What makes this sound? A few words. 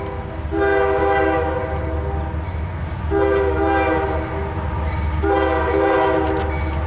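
freight train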